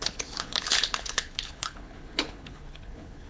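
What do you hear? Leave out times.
Hockey trading cards and their pack wrappers being handled: scattered light clicks and taps of cards sliding against one another.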